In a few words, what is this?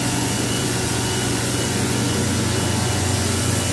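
machinery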